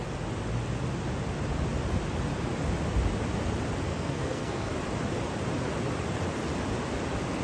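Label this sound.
water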